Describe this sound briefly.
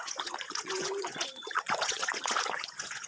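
Pond water splashing and churning as magur catfish (walking catfish) thrash at the surface, a dense run of small, irregular splashes and trickles.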